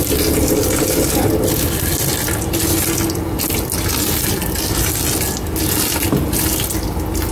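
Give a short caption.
Boiling water poured over canned ackee in a plastic colander, splashing and draining into a stainless steel sink, to rinse off the brine.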